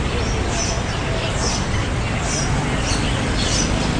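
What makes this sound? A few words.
bird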